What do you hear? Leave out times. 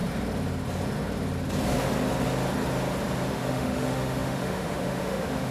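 Tractor engine running steadily, with an even low pulsing.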